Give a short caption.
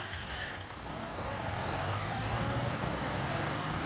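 Engine of a tracked farm carrier, loaded with rice sacks, running steadily as it pulls away along a dirt track, its pitch sliding down and back up.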